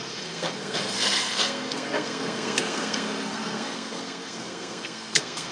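Hot oil sizzling and bubbling around pieces of dough deep-frying in a wok, with a few light clicks and one sharp click about five seconds in.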